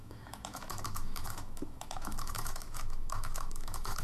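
Typing on a computer keyboard: a fast run of key clicks starting about half a second in, as a short username and an email address are typed.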